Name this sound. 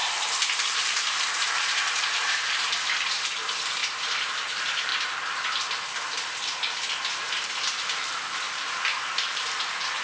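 shower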